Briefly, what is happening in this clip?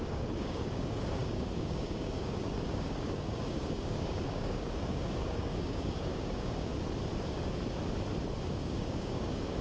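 Loud, steady rushing wind buffeting a small camera's microphone in flight: a dull, low roar with no clear engine pitch, unchanging throughout.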